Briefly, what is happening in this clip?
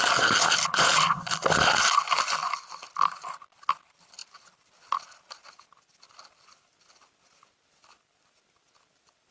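360 camera crashing into the branches of a snowy evergreen.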